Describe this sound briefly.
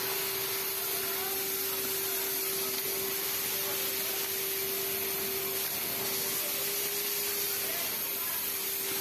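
Pegasus flatlock industrial sewing machine running steadily while it hems a T-shirt sleeve, against the constant whirr of other sewing machines on a garment factory floor, with a steady hum that does not let up.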